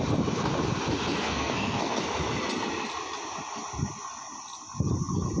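Indian Railways passenger coaches running past at speed, wheels rattling over the track. The noise drops away as the last coach goes by about three seconds in and recedes, leaving a fading hiss. A low buffeting rumble rises again near the end.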